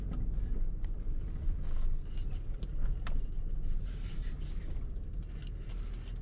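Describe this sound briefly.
Pickup truck driving, heard from inside the cab: a steady low rumble of engine and road noise with frequent small rattles and clicks.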